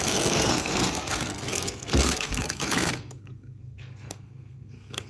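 Clear plastic packaging bag crinkling and rustling as it is handled, with one sharp thump a little after one and a half seconds in. The crinkling stops about two and a half seconds in, leaving a few faint clicks.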